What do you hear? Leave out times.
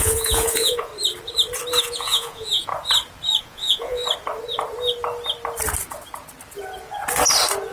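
Zebra dove chick's begging calls while being hand-fed.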